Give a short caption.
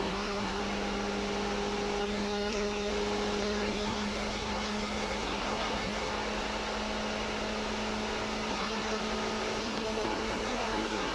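Seibu 2000 series electric train running, heard from inside the car: a loud, steady whine from its field-chopper-controlled DC traction motors and gears over the rumble of the wheels on the rails. The whine rises slowly in pitch as the train gathers speed.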